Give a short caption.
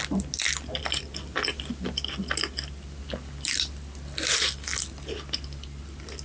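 Close-miked biting and chewing of a chocolate cookie choux puff, its crisp cookie crust crackling in irregular crunches throughout.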